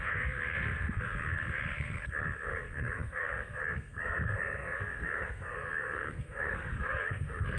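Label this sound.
crow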